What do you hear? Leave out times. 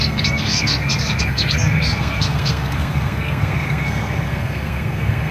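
Reed-marsh ambience.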